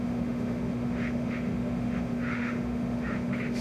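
Steady low hum from the call's audio line, with several faint, short higher-pitched sounds at irregular moments through it.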